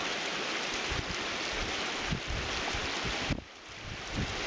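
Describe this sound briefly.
Shallow, fast mountain creek rushing over stones, a steady loud rush of water, with gusts of wind rumbling on the microphone.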